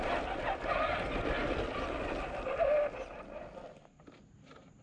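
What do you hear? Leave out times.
Traxxas Rustler 4x4 RC truck driving over loose, stony dirt, its electric motor whining and its tyres crunching over stones.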